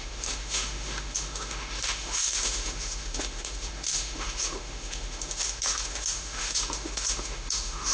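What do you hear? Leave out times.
Cooked crayfish shells being cracked and peeled by hand, an irregular run of small crackling clicks, with chewing.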